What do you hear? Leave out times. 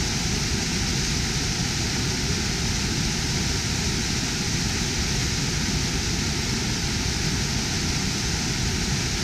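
Waterfall: water pouring onto rocks in a steady, unbroken rush.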